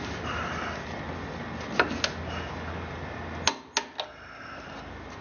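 Sharp metallic clicks of a torque wrench and 17 mm socket on a scooter's front axle nut as it is torqued to 40 foot-pounds and the wrench is taken off. The clicks come in two short clusters, one a little past one and a half seconds in and a louder one about three and a half seconds in, over a low steady hum that drops away after the second cluster.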